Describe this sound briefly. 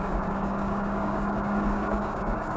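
Porsche Cayman GT4's flat-six engine heard from inside the cabin under hard acceleration on track, revs climbing, holding and climbing again.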